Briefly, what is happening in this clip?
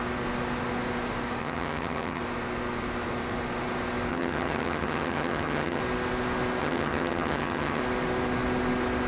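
On-board sound of a Zeta Phantom FX-61 flying wing's 3542 brushless electric motor and propeller, run at low throttle: a steady, even hum over a loud rushing noise, swelling a little now and then. The camera is mounted without vibration damping.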